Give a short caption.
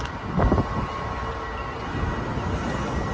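Outdoor ambience: wind buffeting a phone microphone over a low, uneven rumble.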